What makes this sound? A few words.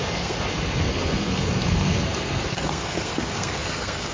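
rain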